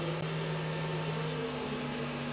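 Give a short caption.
Film projector running: a steady motor hum and whir.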